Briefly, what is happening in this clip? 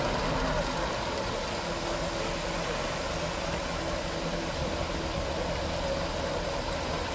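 Concrete mixer truck running steadily, its engine turning the drum as concrete is discharged down the chute.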